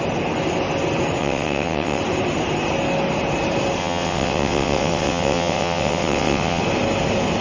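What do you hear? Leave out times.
SCA4-2 A4 paper sheet cutting and packing machine running, a steady loud mechanical drone with a constant hum-like tone.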